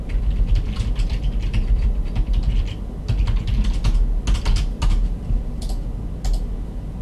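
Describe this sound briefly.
A computer keyboard being typed on, faint clicking keystrokes in irregular runs with short pauses between them.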